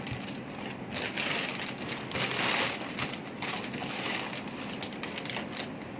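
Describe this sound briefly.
Thin clear plastic bag crinkling and rustling in irregular bursts as it is pulled off a label printer and bunched up by hand.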